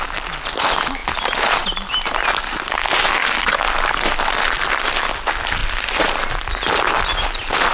Dorset AONB, Dorchester, Dorset, UK - bushes
At Bronkham Hill Barrows. The Bronkham Hill group of round barrows includes four bells and one double bowl in a mile-long linear cemetery running North West-South East. supported by HLF and WDDC